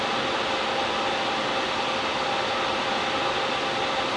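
Steady Airbus A350 cockpit background noise: an even hiss of the air-conditioning and airflow with a faint steady hum.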